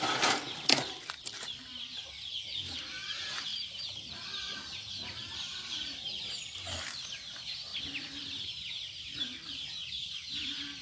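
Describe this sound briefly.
Backyard chickens clucking under a steady high-pitched chirring.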